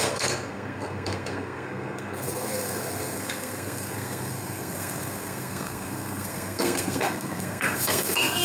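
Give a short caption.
Steel spoon clinking and scraping against an aluminium kadai as grated coconut is added to ghee and stirred.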